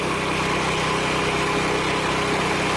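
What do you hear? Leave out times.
Power King stump grinder running steadily under power, grinding a dried ash stump.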